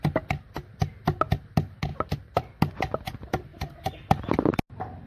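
Rapid, irregular knocking of a pestle pounding green chilies in a mortar, about four or five strikes a second, cutting off abruptly near the end.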